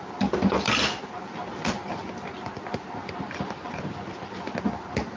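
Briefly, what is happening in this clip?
Handling noise from a phone camera being picked up and moved.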